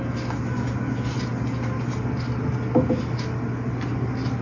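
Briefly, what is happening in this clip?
Tarot cards handled on a wooden tabletop: a few faint taps and slides of card against card and table, over a steady low hum.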